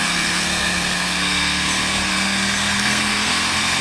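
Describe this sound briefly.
Single-cylinder four-stroke overhead-cam Honda engine of a motorized bicycle running steadily, nice and quiet through its muffler, which has been freshly repacked with fiberglass.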